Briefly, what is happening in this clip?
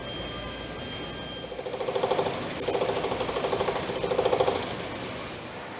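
Pneumatic hand tool rattling with very rapid impacts in three short bursts, over a steady hangar background with a faint high whine.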